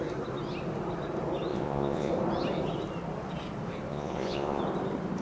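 Acorn woodpeckers calling: short, high notes in quick clusters at irregular intervals, over a steady low rumble of background noise.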